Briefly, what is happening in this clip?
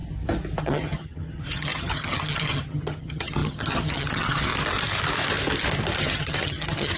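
Clear plastic bag crinkling as hands pull it back off a pair of sneakers in a shoebox, in two stretches.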